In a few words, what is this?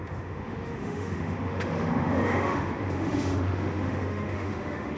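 voices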